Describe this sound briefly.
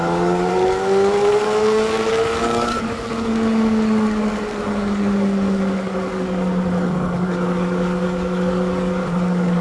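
Yamaha YZF-R6 (RJ11) 600 cc inline-four with an SC-Project exhaust, heard from the saddle while riding. The engine note falls and dips several times early on as the bike slows and changes down.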